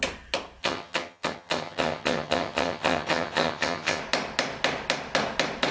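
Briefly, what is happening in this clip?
Hammer tapping on the cedar planking of a canoe hull: a few slower strikes.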